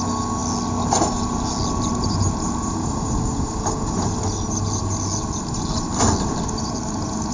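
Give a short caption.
Hitachi EX200LC crawler excavator's diesel engine running steadily under work.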